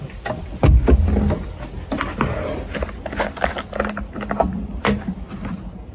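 Irregular light knocks and clicks of someone moving about on wooden deck boards in sandals and setting a bottle down on a wooden tabletop, with a heavier knock about a second in and a sharp click just after 5 s.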